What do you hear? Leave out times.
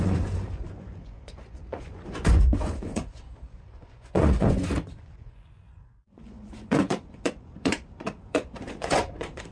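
Shop handling noises.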